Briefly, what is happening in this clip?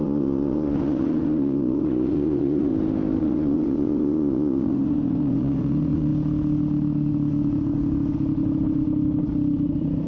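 Honda MetRuck scooter's small engine running under way, with wind rush over the helmet-mounted camera.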